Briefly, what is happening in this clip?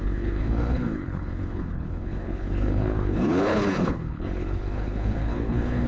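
Kawasaki KX250F four-stroke single-cylinder motocross bike being ridden on a dirt track. Its engine revs up and eases off again and again.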